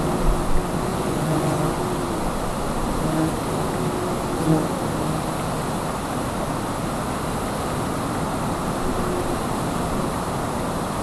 Tenas Creek Rd, Darrington, WA, USA - Boulder Lake
Report of a Ruger MKII across alpine lake, call of an eagle, bees.
22 July, 17:37